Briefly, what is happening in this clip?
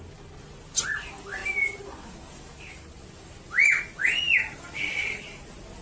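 A bird calling: a few short whistled notes that rise and fall.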